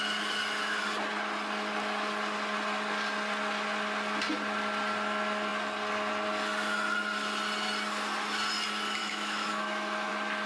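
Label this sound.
bandsaw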